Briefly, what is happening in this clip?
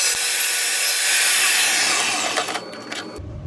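Bosch metal cut-off saw cutting thin-walled steel square tubing.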